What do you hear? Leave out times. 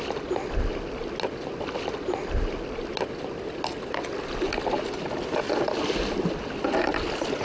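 River water rushing and splashing close by, a steady wash of moving water broken by many scattered sharp splashy clicks and a few dull low thumps.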